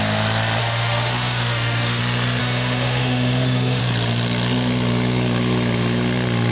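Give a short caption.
ATV engine running and revving as it churns through a muddy, water-filled trail, its pitch rising and falling.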